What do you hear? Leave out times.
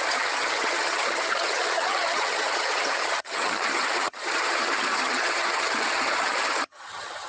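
Shallow stream rushing over rocks.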